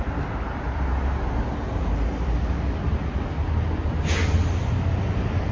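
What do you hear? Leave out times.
Street traffic.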